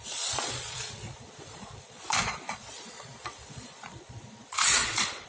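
Sharp plastic clicks: a single click about two seconds in, then two louder clicks about half a second apart near the end as the button of a red manual fire alarm call point is pressed in. No alarm or siren sounds yet.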